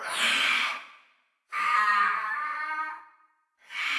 Sound effects > Other
Demons or moster sounds
Sounds for your next monster, such as a demon or zombie, for your scary game or movie. These sounds have snarls, growls, and screams of the creatures.
creature, growl, horror, monster, roar, scary